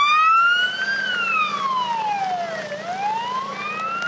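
A siren on its wail setting, sliding slowly up, down and up again, over a steady low rumble of traffic engines.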